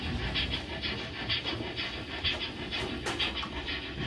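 Model steam locomotive's sound decoder playing steam chuffs through its small speaker, an even beat of about two chuffs a second, with one sharp click about three seconds in.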